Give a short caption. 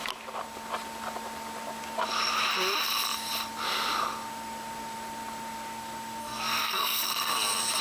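A man snoring heavily through his open mouth in sleep.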